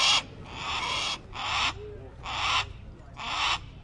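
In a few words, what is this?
hawk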